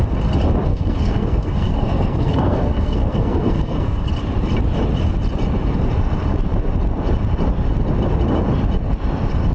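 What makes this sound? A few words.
bicycle riding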